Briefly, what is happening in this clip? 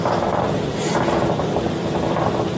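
Dry-erase marker writing on a whiteboard: faint, irregular scratchy strokes as letters and numbers are written.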